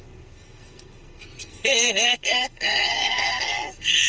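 A woman laughing, starting about two seconds in: a short wavering giggle, then a breathy, drawn-out laugh, over the low hum of a car cabin.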